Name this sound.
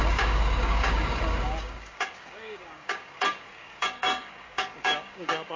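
sledgehammer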